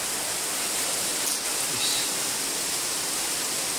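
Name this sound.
rain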